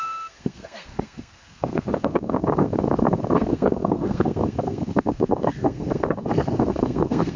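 A workout interval timer gives a single beep of under a second, signalling the start of a 40-second sprint interval. From about one and a half seconds in, gusty wind buffets the microphone steadily.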